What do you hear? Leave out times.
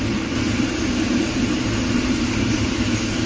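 A steady, even mechanical drone with a faint hiss on top, unchanging throughout.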